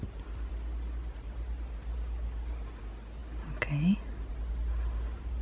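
Fingertips rubbing and pressing Mod Podge-covered paper flat on a card to smooth out wrinkles, a faint rustling with small clicks over a low steady hum. About three and a half seconds in, a click and a brief rising 'hm' from a voice.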